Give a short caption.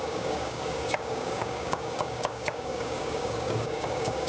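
Cleaver chopping peeled potatoes and onions on a plastic cutting board in quick, regular strokes.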